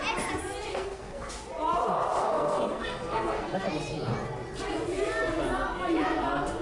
Court-St.-Étienne, Belgique - St-Etienne school
Climbing the stairs into the St-Etienne school.